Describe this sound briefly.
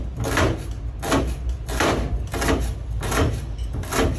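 Kitchen knife chopping shallots on a plastic cutting board.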